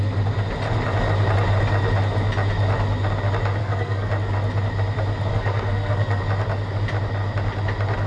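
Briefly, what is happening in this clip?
Metal meat grinder running steadily with a low hum as it grinds jelly candy.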